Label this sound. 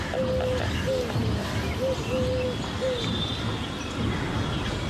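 dove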